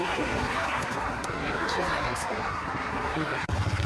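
Indistinct voices of several people talking over a steady outdoor background hiss. Near the end a loud low rumble sets in suddenly.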